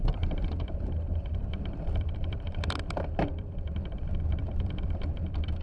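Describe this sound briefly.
Bicycle riding over a snowy road, picked up by a handlebar-mounted camera: a steady low rumble from the ride.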